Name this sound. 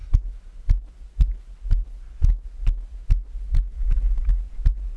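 footsteps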